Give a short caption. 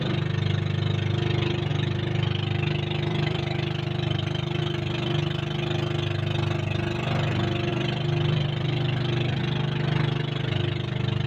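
Motorised outrigger boat's engine running steadily under way, with a constant hum and a hiss of water and wind over it.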